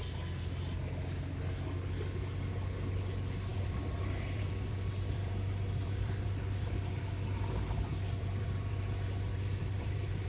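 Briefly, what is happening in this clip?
Car driving, heard from inside the cabin: a steady low rumble of engine and road noise with faint slowly shifting engine tones.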